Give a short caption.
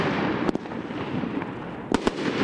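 Many fireworks going off at once: a steady din of crackling, with frequent sharp bangs throughout and no let-up.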